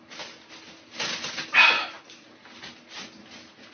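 Breathy huffs and exhales from men taking a sip of straight whiskey, the loudest a short rush of breath between one and two seconds in.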